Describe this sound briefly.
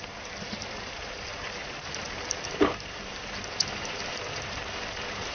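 Sugar glider chewing a piece of edamame: faint, wet, crackly smacking clicks, scattered and irregular, with a few sharper ticks.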